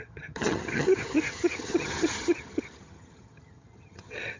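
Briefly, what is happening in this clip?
A person plunging feet-first into canal water from a bridge.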